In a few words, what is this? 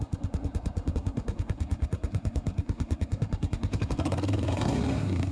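motorcycle exhaust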